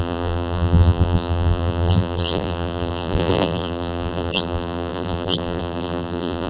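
Ultramarine grosbeaks (azulão) giving about five short, sharp, falling call notes, spaced a second or more apart. A flutter of wings comes about three and a half seconds in as a wild bird flies in over the cages.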